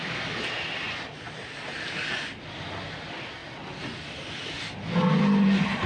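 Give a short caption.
A restrained old cow bellowing while a rope is fitted through its nose.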